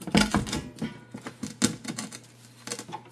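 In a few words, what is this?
lapidary saw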